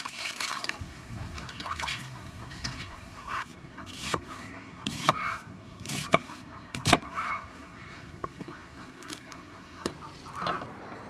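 A kitchen knife chopping an onion on a wooden chopping block: a handful of sharp, irregularly spaced chops. Leafy vegetables rustle in a steel bowl as they are handled at the start.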